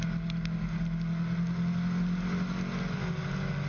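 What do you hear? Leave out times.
Hobby stock race car engine running hard at racing speed, heard from a camera mounted on the car: a loud, steady drone that rises and falls slightly through the turns, with scattered sharp ticks and rattles.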